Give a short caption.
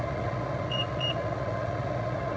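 Short, high beeps from a multimeter's continuity tester as the probes touch points around the PMIC on the phone board.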